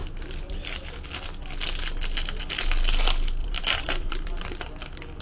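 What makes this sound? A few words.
plastic wrap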